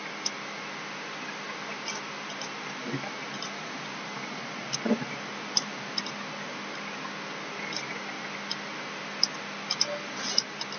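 Computer mouse clicking now and then, about a dozen scattered short clicks, over a steady hiss with a faint low hum.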